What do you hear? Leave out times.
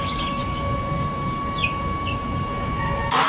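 Stick welding on a steel gate frame with a small inverter welder.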